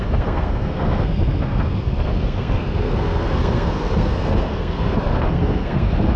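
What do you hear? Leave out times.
Heavy wind buffeting the microphone during a ride.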